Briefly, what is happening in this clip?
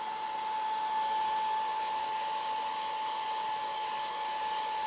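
Handheld hair dryer running steadily: rushing air with a high, steady motor whine, blowing on wet crackle paint to dry it and open the cracks.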